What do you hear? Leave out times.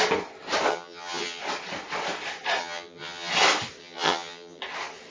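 Cat litter being scooped and cleared from a litter box.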